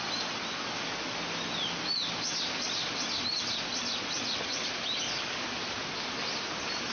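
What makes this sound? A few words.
bird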